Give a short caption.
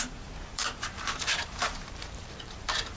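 Small wooden model parts being handled and set down on a wooden worktable: faint rubbing and scraping.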